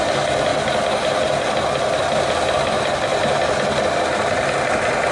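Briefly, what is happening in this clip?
Small homemade single-cylinder steam engine running fast and steadily with a rapid, even chuff and clatter.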